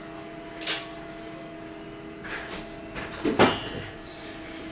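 Handling noises: a sharp click about a second in, faint rustling, then a louder knock with a short rattle about three and a half seconds in, over a steady low hum.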